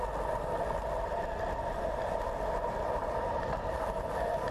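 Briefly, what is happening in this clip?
Steady, loud wind noise on a handlebar-mounted camera during a road-bike descent.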